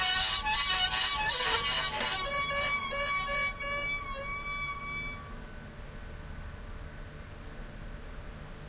Squeaking ventilator in a window
An old plastic ventilator ist being opened and closed. You hear the blades spinning from the incoming air.
Recorded in Genoa, Italy.
blowing, fieldrecording, squeeking, field, field-recording, wind, weird, air, air-conditioning, fan, blow, ventilator, ventilation, recording, noise, conditioning, squeaking, vent